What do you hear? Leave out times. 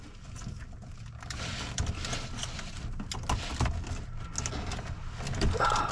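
Cables and wiring being handled by hand: rustling with a scattering of light plastic clicks and knocks as a cable connector is worked into a port, over a low steady hum.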